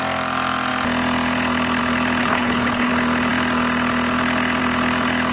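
Mamod Minor 1 disc-crank toy steam engine running fast in steam, driving a toy workshop's shafting through string belts: a steady, busy mechanical whirr, with a steady hum setting in about half a second in.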